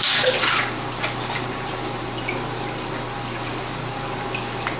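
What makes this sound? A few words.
aquarium water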